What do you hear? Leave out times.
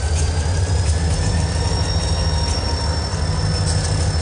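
Diesel locomotive of the New York, Susquehanna & Western idling with a steady low drone.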